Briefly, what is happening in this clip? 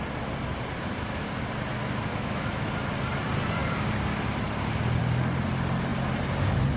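Fire apparatus departing on a call.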